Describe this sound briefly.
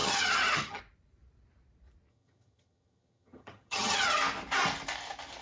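DeWalt cordless drill-driver driving screws into a cabinet's bottom panel.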